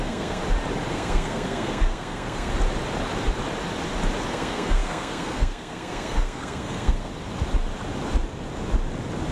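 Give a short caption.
Surf breaking on a sandy beach and wind buffeting the microphone.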